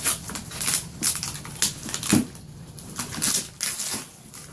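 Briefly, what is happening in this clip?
Tissue paper and foam packing peanuts rustling and crinkling in a cardboard box as hands rummage through them, in irregular bursts with a few light knocks.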